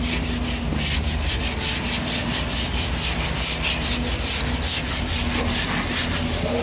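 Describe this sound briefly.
Quick rhythmic rasping strokes, like sawing or rubbing at a board, over a steady low machine hum.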